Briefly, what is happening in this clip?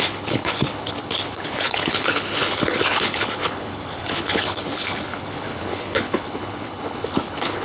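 Small cardboard product boxes being handled and opened: scattered light taps, clicks and short rustles of packaging and paper inserts.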